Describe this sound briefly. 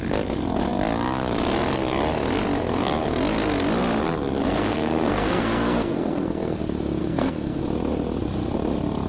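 A Yamaha Raptor 700R sport quad's single-cylinder four-stroke engine with an aftermarket Monster exhaust, revving up and down continually as the quad is ridden along a dirt trail. It is heard from on the machine itself.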